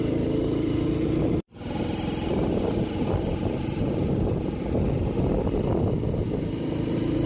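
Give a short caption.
Scooter engine running at cruising speed with heavy wind rush over the microphone while riding.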